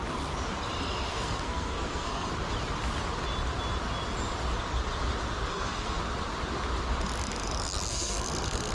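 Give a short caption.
Steady hiss of rain falling on a flowing river.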